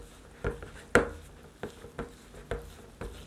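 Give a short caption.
Silicone spatula cutting and folding flour into butter-and-egg cookie dough in a stainless steel bowl.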